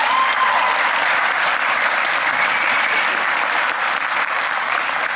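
Large audience applauding in a hall, joined by the panelists; the clapping starts suddenly and holds steady.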